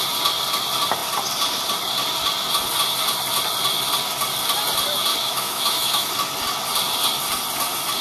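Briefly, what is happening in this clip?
Large vertical band saw running and ripping a log lengthwise into boards: a steady hissing rasp with a constant whine.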